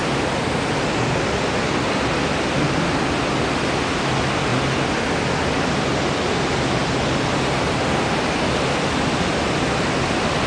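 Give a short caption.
Steady rush of river water spilling over a dam and churning in the white water below it.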